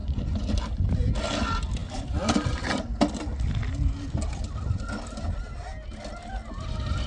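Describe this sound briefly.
Farmyard fowl calling now and then, short pitched calls over a low steady rumble.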